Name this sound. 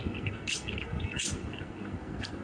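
budgerigar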